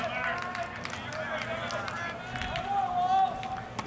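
Several voices shouting and calling out at once, with one long held call about three seconds in.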